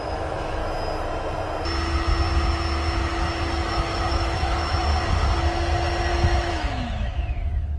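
Electric air pump inflating an air mattress, running with a steady whine. A bit over one and a half seconds in it gets a little louder and higher, and about six and a half seconds in it is switched off, its pitch falling as it spins down.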